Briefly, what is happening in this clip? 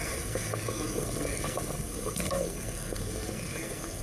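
Mutton curry gravy with potatoes boiling and bubbling in an open aluminium pressure cooker. Steady bubbling, broken by a few sharp clicks.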